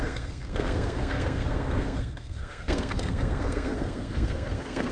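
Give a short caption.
Mountain bike descending fast on a dusty, rocky dirt trail: continuous tyre noise on dirt and gravel with wind on the microphone, and a few brief dips in the noise.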